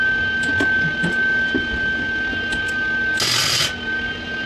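A short arc-welding tack on the new steel patch along the bottom of a Jeep door: a half-second burst of welding about three and a half seconds in. A steady high whine runs underneath, with a few light clicks.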